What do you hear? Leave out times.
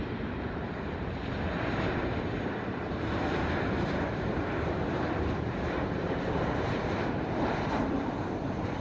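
Boeing 737-800 airliner on final approach.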